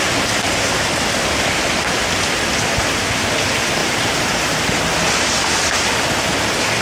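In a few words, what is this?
rain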